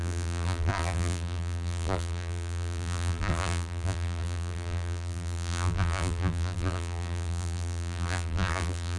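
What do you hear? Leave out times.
Hands kneading and patting a ball of bread dough on a plastic cutting board.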